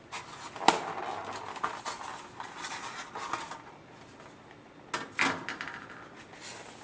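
Thin clear plastic lid of a packaged vegetable tray crinkling and clicking as hands handle it and pull it off. There is a sharp snap about half a second in and another loud crackle about five seconds in.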